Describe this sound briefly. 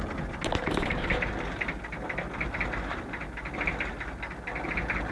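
Aveling-Barford road roller's diesel engine running steadily at idle.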